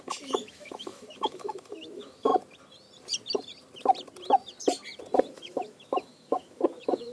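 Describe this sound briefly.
A brooding rooster clucking in short, rapid, repeated clucks.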